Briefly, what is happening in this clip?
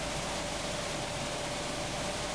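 Sunflower seed hulling machine running: a loud, steady mechanical noise with a constant hum.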